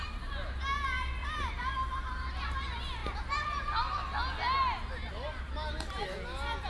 National Chung Hsing University, Taichung City - holiday
holiday, Many families are on the grass
29 April, ~16:00